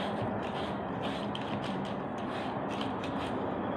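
Vegetable peeler scraping the rind off a wedge of kalabasa squash, a quick run of short scraping strokes, two or three a second.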